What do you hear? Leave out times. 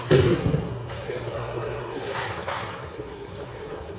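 Indoor batting-cage practice: a bat cracks against pitched baseballs and the balls thud into the netting.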